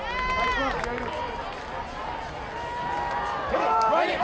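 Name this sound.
crowd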